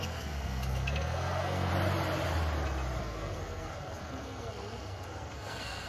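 Engine of an old Jeep-style 4x4 running under load as it drives slowly through deep snow. About three seconds in the engine sound drops away as the vehicle slows and settles near idle.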